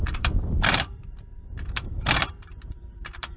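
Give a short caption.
Metal clinks and scrapes of a socket being worked back onto the rear differential's pinion nut by hand, several sharp strokes, over a steady low rumble.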